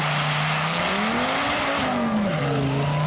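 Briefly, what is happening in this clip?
Rally car engines at full throttle on a stage. The first is a Ford Fiesta RS WRC's 1.6-litre turbocharged four-cylinder, its revs climbing in quick steps through upshifts.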